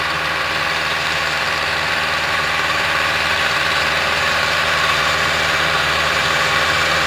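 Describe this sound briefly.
Ursus C-360 tractor's diesel engine running steadily under heavy load, pulling two loaded trailers. It grows a little louder as the tractor approaches and passes close by.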